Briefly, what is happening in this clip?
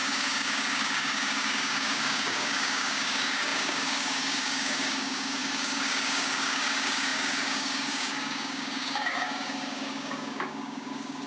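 Vegetables frying in a steel kadai on a gas stove.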